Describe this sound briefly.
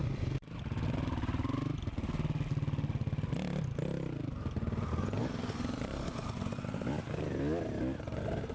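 Enduro dirt bike engines revving hard under load as riders climb a steep, rutted hill, the pitch rising and falling over and over with the throttle.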